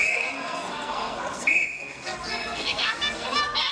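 Two short, steady referee's-whistle blasts about a second and a half apart over crowd chatter in a large hall. From about three seconds in, spectators shout and cheer in high, rising and falling voices, children's voices among them.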